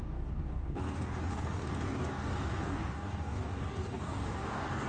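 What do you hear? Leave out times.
A vehicle engine running steadily with road noise as it drives, a low drone under a broad rush of noise.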